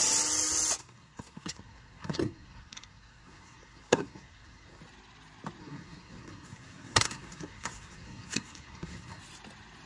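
Cordless drill/driver running for about a second, its motor whining as it backs a screw out of a vacuum's cord box. This is followed by the box being handled and opened: scattered clicks and knocks of plastic and loose screws, with one sharp knock about three and a half seconds in.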